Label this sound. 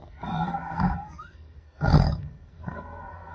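tiger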